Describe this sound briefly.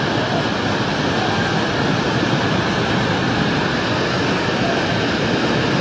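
Floodwater rushing in a flash flood: a fast, muddy torrent carrying logs and debris makes a steady, unbroken rush of water noise.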